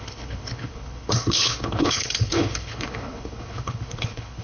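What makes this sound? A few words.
ratchet wrench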